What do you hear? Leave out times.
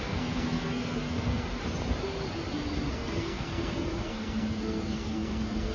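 Steady low rumble of surf and wind on the microphone, with faint short pitched notes coming and going above it.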